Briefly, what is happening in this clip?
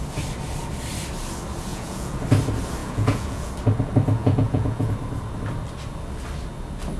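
Whiteboard eraser rubbing across a whiteboard, wiping off marker writing, with irregular light knocks and thuds against the board.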